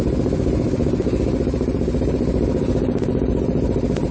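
Motorcycle engines idling close by, a steady low, rapidly pulsing drone. Two short sharp clicks sound about three and four seconds in.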